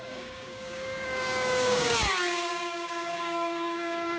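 Suter MMX 500 V4 two-stroke racing motorcycle passing at full speed. The high engine note builds in loudness, drops sharply in pitch as the bike goes by about two seconds in, then carries on at the lower pitch as it pulls away.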